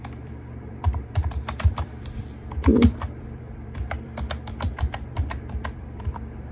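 Typing on a keyboard: quick irregular key clicks in short bursts with pauses between them. There is a short hum about two and a half seconds in.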